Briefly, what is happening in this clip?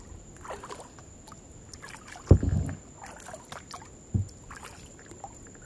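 Kayak paddling: the paddle blades dip and pull through calm water, with irregular splashes and dripping water running off the blades.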